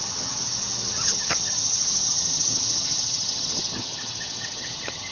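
A steady, high-pitched insect chorus, with a single sharp click about one and a half seconds in; the chorus grows fainter over the last couple of seconds.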